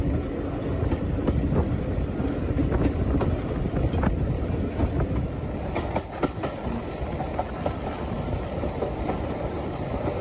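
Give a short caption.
Train hauled by a Class 31 diesel locomotive running along the line: a steady rumble of wheels on rail, with irregular clicks and knocks as the wheels pass over rail joints.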